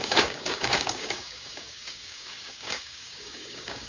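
Clear plastic zip-top bag crinkling and crackling as it is handled and pulled open by hand, busiest in the first second and a half, then a short crackle about three seconds in and more near the end.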